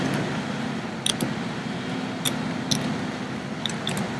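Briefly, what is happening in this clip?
Light clicks of a computer mouse and keyboard during text editing, about ten of them scattered unevenly, over a faint steady hum.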